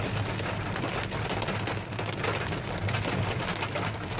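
Heavy rain mixed with hail pelting hard surfaces: a dense, loud patter of sharp taps over a steady rushing noise and a low rumble.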